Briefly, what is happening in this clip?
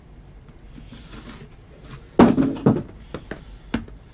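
Things being handled on a tabletop.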